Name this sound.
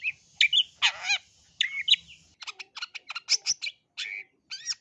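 shrike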